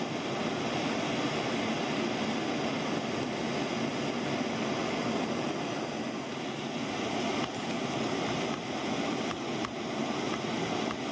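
Handheld gas blowtorch burning with a steady, loud jet hiss. Its flame is heating a model engine's connecting-rod small end to soften (anneal) it.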